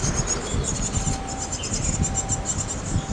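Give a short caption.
High, rapid chirring of nestlings begging inside a wooden nest box, coming in pulsing runs.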